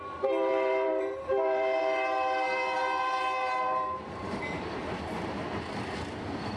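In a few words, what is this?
freight train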